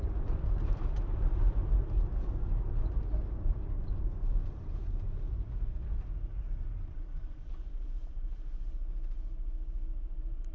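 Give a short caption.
Fiat Fiorino van driving, heard from inside the cabin: a steady low rumble of engine and tyres on the road.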